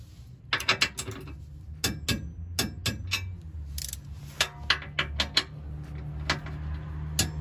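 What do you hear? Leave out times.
Ratchet of a click-type torque wrench with a 13 mm socket clicking in short runs of quick, sharp clicks as the skid plate's mounting bolts are tightened.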